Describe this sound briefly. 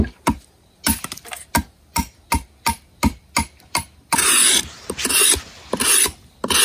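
Hand tool working bamboo in repeated strokes.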